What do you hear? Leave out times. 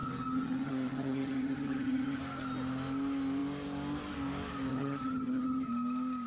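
Car engine held at high revs while the spinning tyres screech and hiss on tarmac in a smoky burnout.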